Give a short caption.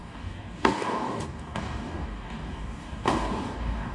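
Tennis rally.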